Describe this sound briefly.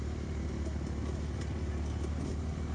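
Dirt bike engines: one idles close by with a steady low drone.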